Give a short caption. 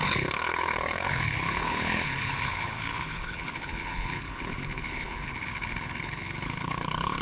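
Honda CRF250X's single-cylinder four-stroke engine being ridden hard around a motocross track, revving up and down through the gears.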